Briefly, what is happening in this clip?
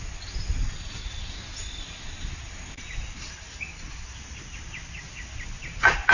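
Machete chopping into a green bamboo stalk.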